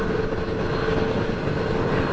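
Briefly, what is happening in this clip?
Boeing 787-8 Dreamliner's jet engines on final approach and landing.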